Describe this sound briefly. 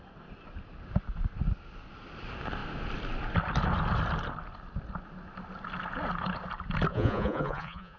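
Surf breaking and washing around a camera held at the waterline, with water splashing against the housing and heavy low rumble from water and wind on the microphone.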